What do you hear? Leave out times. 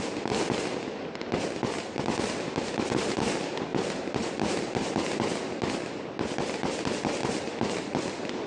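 Fireworks display.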